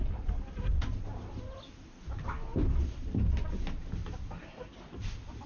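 Chickens clucking, with scattered knocks and two low thumps about three seconds in as cattle jostle at a metal feeder gate.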